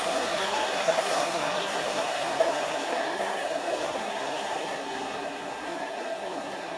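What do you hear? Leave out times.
MARTA rapid-transit train pulling out of an underground station and running off into the tunnel: a steady rail rumble and hum that slowly fades as the train recedes.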